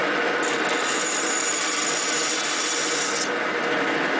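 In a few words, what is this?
band saw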